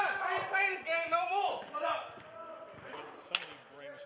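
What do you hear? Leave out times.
Basketballs bouncing on a hardwood court in a large arena, with players' voices calling and chattering over them.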